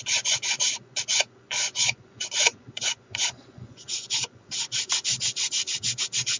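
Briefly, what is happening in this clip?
Sanding stick scraping back and forth over hardened filler on a plastic model car body, taking the filler's ridges and high spots down flush.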